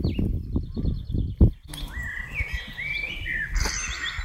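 Small songbirds outdoors: a few short falling chirps over low wind rumble on the microphone, then, from about one and a half seconds in, a bird singing a run of short slurred whistled notes.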